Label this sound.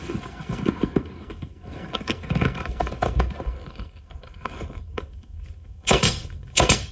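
air stapler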